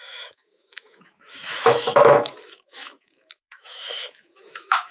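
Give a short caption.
Close-up chewing and mouth noises of a person eating rice, mutton curry and greens by hand, in irregular bursts with short pauses between mouthfuls.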